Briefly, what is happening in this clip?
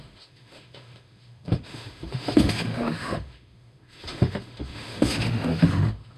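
Shrink-wrapped scrapbook albums being handled and pulled out of a cardboard box: crinkling plastic wrap and cardboard scraping, in three bursts of rustling.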